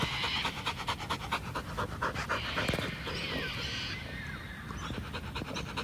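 An Australian Kelpie panting in quick, regular breaths, lighter over the second half.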